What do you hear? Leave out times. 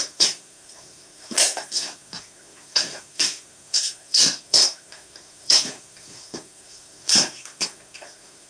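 Footsteps on a wooden floor.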